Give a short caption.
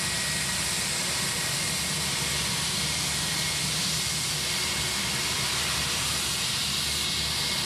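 Turbofan engines of an Airbus A320-family airliner running at low power as it taxis slowly past, a loud, steady jet hiss and rumble with a thin whine.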